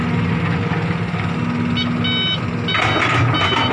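Hitachi hydraulic excavator's diesel engine running steadily. About two seconds in, a reversing alarm starts beeping in short repeated tones, and about three seconds in the machine noise grows louder.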